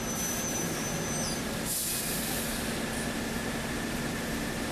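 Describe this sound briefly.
Scania OSC11 11-litre six-cylinder turbocharged CNG engine of a rear-engined Scania L113CRB bus with a ZF five-speed automatic, heard from inside the passenger cabin.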